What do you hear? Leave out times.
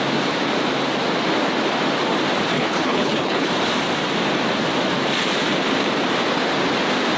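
Steady rushing noise of wind and choppy, breaking waves on a rough sea, with a faint low hum coming and going in places.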